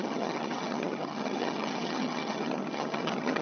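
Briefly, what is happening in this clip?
Moving passenger train heard from a coach window: a steady rumble of steel wheels running on the rails, with occasional faint clicks.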